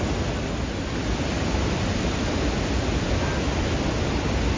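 The Rhine Falls, a large waterfall, pouring into its plunge pool: a loud, steady rush of crashing water, heaviest in the low end.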